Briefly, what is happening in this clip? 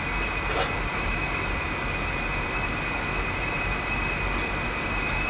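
Steady roar of commercial kitchen ventilation and machinery.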